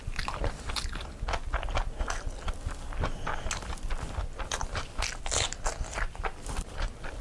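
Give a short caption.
Close-miked chewing of a mouthful of biryani and meat curry.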